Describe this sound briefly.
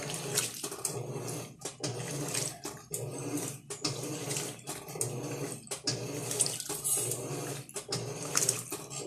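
Electrolux LM08 8 kg top-loading washing machine agitating a full load: the motor hums and the water and clothes slosh around the agitator, pulsing in a steady, even rhythm.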